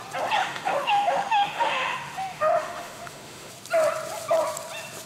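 A pack of beagles baying in chase on a rabbit's trail, faint and overlapping. Quick yelps run together, ease off in the middle, then a longer drawn-out bay comes about four seconds in.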